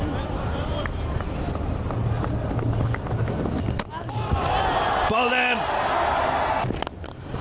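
Stadium crowd noise under a cricket broadcast, with a sharp crack of bat on ball about three and a half seconds in, after which the crowd noise swells; another sharp click comes near the end.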